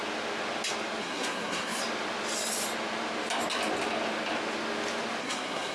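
Plates and kitchen items handled on a countertop: scattered clicks and clinks, a brief scrape, and one louder clatter a little past halfway. Under them runs a steady low appliance hum.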